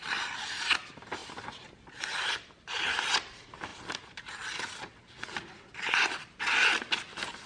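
A freshly sharpened kiridashi knife, made from an old file, slicing through a sheet of paper in a series of short strokes, each a brief hiss. This is a paper-cutting test of the new edge, which cuts cleanly.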